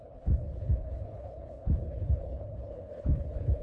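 A slow, low heartbeat, three double thumps (lub-dub) about a second and a half apart, over a steady hum.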